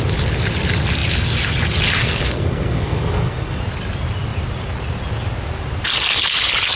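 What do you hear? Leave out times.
Water poured from a small metal pot onto smouldering campfire ash and embers to put the fire out. It starts as a steady pour.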